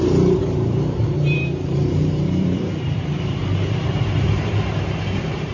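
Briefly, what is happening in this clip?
A motor vehicle engine running steadily, a low rumble with no change in speed.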